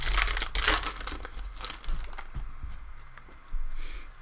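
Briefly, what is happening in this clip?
Foil trading-card pack wrapper being torn open and crinkled.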